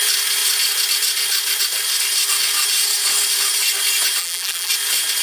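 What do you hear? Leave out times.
Power drill spinning a grinding burr inside a steel socket, grinding out its inside: a continuous high grinding whir.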